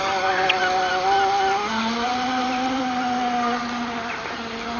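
Radio-controlled Graupner Jet Sprint model jet boat running on the water, its electric motor and jet drive giving a steady buzzing whine. The pitch steps up about two seconds in, and the sound grows fainter toward the end as the boat moves off.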